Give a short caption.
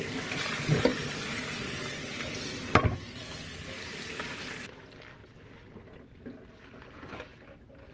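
The bottom pot of a stainless steel juice steamer being scrubbed by hand with a wet cloth in a sink: steady wet scrubbing and swishing, with a few sharp knocks of the metal pot against the sink.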